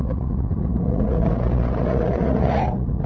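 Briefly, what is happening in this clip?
Space-sound sonification presented as the sound of the planet Mercury.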